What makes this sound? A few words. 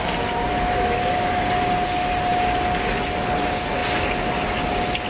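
bottle conveyor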